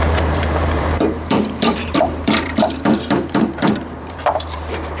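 Hammer nailing down a tensioned steel tie wire at the base of a column formwork box: about ten quick blows, roughly four a second, start about a second in, with one more blow shortly after. Before the blows there is a steady low hum.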